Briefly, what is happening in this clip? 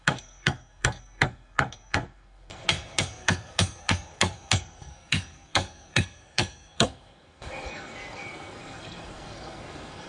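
Hammer driving pine stakes into dry soil.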